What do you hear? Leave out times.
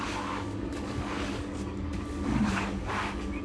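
Rubber grooming glove scrubbing shampoo lather through a wet dog's thick coat.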